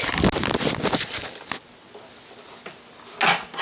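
Handling noise from a camera being picked up and moved by hand: a quick run of knocks, clicks and rubbing over the first couple of seconds, a short lull, then one more brief scuffle near the end.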